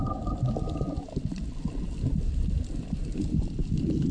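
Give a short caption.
Muffled underwater rumble with gurgling of water and bubbles, as heard by a submerged camera.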